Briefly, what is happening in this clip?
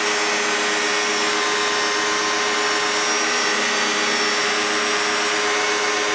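Light single-engine propeller aircraft's engine and propeller running steadily in flight, heard from the cockpit.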